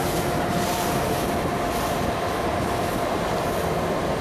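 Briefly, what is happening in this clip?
Passenger ferry under way: a steady mechanical drone from the engines.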